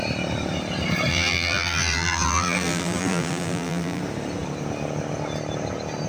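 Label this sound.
vehicle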